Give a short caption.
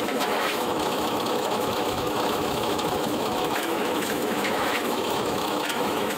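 Horizontal log splitter running steadily, its ram driving logs against the wedge, with faint knocks along the way.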